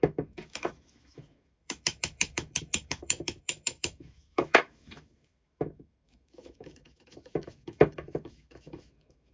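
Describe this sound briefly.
Small steel parts of a pipe cutter being reassembled by hand: sharp metal taps of a small hammer driving roller axle pins home, between handling clicks and rattles.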